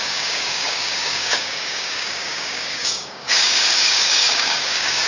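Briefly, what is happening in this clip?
CNC plasma cutter torch hissing steadily as its 37-amp arc cuts through steel plate.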